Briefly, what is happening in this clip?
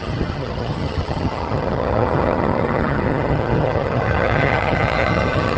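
Helicopter flying low overhead as it comes in to land.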